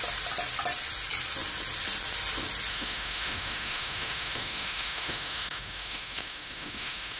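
Chopped onions sizzling in hot oil with a spice tempering in a kadai as they are stirred with a steel spoon. There are two sharp clicks of the spoon against the pan about a second in.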